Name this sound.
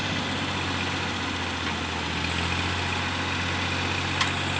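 tractor engine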